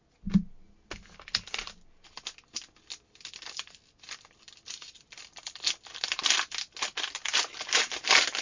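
Foil trading-card pack being torn open and its wrapper crinkled in the hands, the crackling thickest in the second half. A single sharp knock about half a second in.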